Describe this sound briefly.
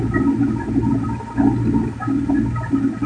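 Metal fidget spinner spinning on a wooden tabletop: a steady low hum with a fluttering rattle from the spinner running against the wood.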